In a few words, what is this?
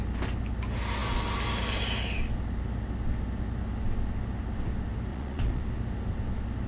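vape hit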